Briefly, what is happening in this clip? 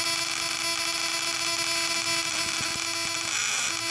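Homemade high-voltage shocker buzzing steadily: the contact-breaker points (platina) chatter as they interrupt the 12 V battery current through the coil, with a hissing crackle over the buzz.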